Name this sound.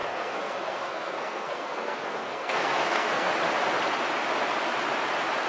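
river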